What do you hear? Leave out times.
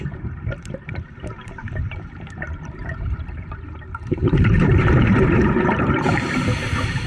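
A scuba diver breathing through a regulator, heard underwater.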